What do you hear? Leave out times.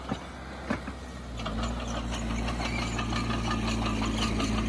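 Heavy diesel engine of earthmoving machinery running hard, with metallic clatter over a steady low drone.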